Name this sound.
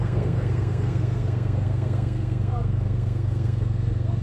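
race car engine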